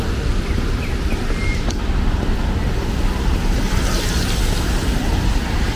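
Steady city street noise of traffic running on a wet road, with a swell of tyre hiss around the middle.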